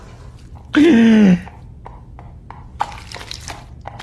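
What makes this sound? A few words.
crunching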